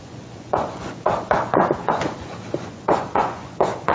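Chalk writing on a blackboard: about ten sharp, irregularly spaced taps and short strokes as the chalk hits and drags across the slate. They start a little under a second in.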